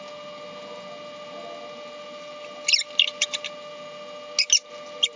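Cork squeaking in a wine bottle's neck as a corkscrew is worked into it and levered out, in short clusters of high squeaks starting about three seconds in, over a faint steady hum.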